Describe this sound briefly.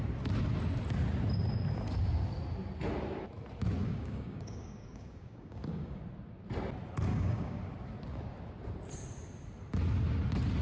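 Basketball bouncing on a hardwood gym floor during play: irregular, heavy bounces that echo through the large hall. A few short high-pitched sneaker squeaks are heard between them.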